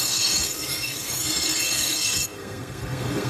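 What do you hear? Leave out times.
A steel meat-cleaver blank, made from an old iron leaf spring, ground on a bench grinder wheel to shape its outline: a loud, high grinding screech.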